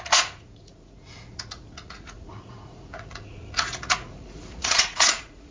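Sharp metallic clicks and clacks of a Big Horn Armory Model 89B lever-action rifle being handled, loaded and cycled, in several short clusters. The lever action chambers a .480 Ruger round.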